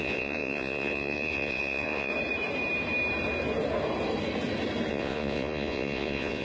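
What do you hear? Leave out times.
Freight train of covered hopper cars rolling past close by: a steady rumble and clatter of wheels on rail, with thin, high metal squeals from the wheels that come and go several times.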